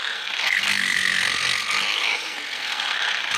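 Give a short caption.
Bosch GSH 11E electric demolition hammer running, first hammering without a break into masonry and concrete.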